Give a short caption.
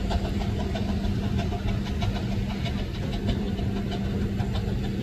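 Steady low mechanical hum over an even rumble, like an engine idling.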